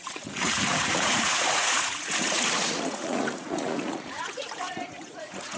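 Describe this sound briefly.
Pool water splashing and sloshing around a giant inflatable bubble ball as the person inside scrambles, falls and rolls it across the water.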